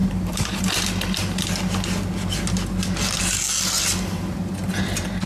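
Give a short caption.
Kitchen knife cutting through a slab of baked brownies with a crisp, crackly top, the blade crunching through the crust onto parchment paper.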